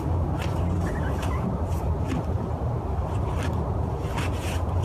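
Irregular metallic clicks and ticks of a cross-shaped lug wrench working the lug nuts on a car wheel, the sharpest one about two seconds in, over a steady low outdoor rumble.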